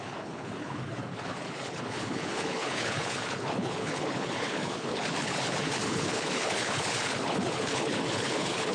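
Sea water splashing and churning against a fishing boat's hull as a hooked sailfish thrashes at the surface, with wind on the microphone and a faint steady engine hum underneath. The splashing grows louder about halfway through.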